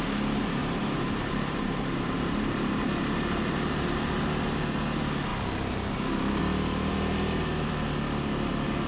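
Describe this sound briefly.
ATV engine running steadily, with little change in pitch.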